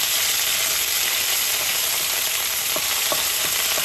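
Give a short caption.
Red curry paste frying in hot oil in a wok, a loud steady sizzle as it is stirred, with a few light taps of the spatula against the pan.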